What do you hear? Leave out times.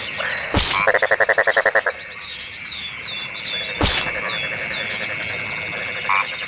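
Frog croaking.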